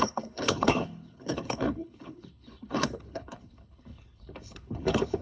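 Irregular metallic clanks and rattles, several separate knocks with short pauses between, from a steel exhaust pipe being handled and shifted in a bench vise.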